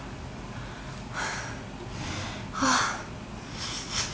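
A woman's soft breaths close to the microphone, three short puffs about a second and a half apart, then faint light clicks and rustling near the end.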